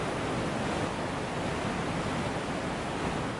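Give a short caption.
Waterfall rushing.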